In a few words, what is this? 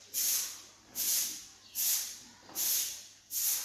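brush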